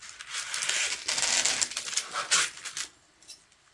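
Styrofoam block being pierced and bored out with the points of scissors, a rough crunching rub that lasts about three seconds.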